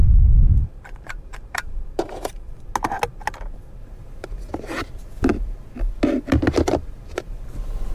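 A low rumble that stops about half a second in, then a run of sharp plastic clicks and knocks as car centre-console parts are handled by hand: a cap pulled from a 12-volt socket, lids and trim in the cup holder area.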